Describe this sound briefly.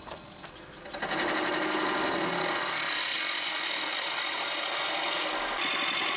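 Wood lathe running while a turning tool cuts a spinning blank of applewood and resin, heard in several short edited segments that change abruptly.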